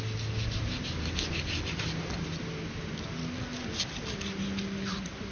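Large kitchen knife scraping the scales off a fish on a wet log: quick, irregular rasping strokes of the blade against the scales.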